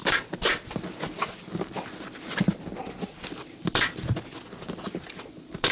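Pneumatic Surebonder upholstery stapler firing staples through a vinyl motorcycle seat cover. About five sharp snaps: two close together near the start, one about three and a half seconds in, and two near the end.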